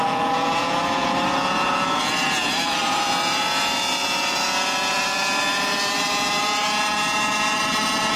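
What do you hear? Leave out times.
Tuned CY47 two-stroke Goped scooter engine with an expansion-chamber pipe, running hard at riding speed.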